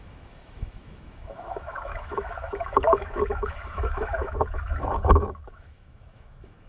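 Underwater sound heard through an action camera's waterproof housing: about a second in, a dense run of bubbling, small clicks and crackles with a low rumble starts, lasts about four seconds and ends in a sharp knock.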